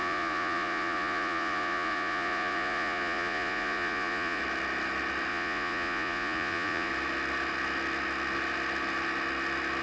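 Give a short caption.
Motorcycle engine running steadily at road speed.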